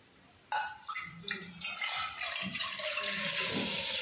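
Milk poured from a plastic measuring jug into an empty glass saucepan, splashing onto the glass bottom and settling into a steady stream over the last couple of seconds. A sharp knock comes about a second in.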